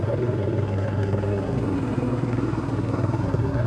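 A small engine idling steadily, with an even low hum that holds the same pitch throughout.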